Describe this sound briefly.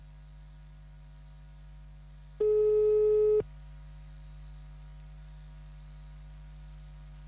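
Telephone ringback tone.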